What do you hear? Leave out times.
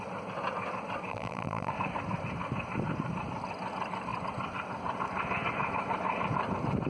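Distant Indian Railways WDM-3 class diesel locomotive running steadily as it hauls a passenger train.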